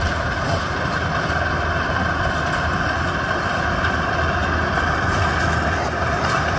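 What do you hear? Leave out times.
Yanmar YT490A tractor's diesel engine running steadily under load while it drives a rotary tiller through the soil.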